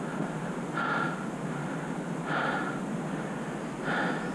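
A man breathing heavily, three loud breaths about a second and a half apart: he is winded from hard mountain-bike riding.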